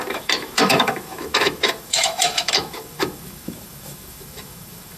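Irregular clicks and small knocks of tools and parts being handled during the mower oil change, thinning out after about three seconds.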